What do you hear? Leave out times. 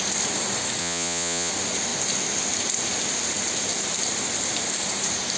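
Heavy rain falling steadily, an even, unbroken hiss of rain on surfaces.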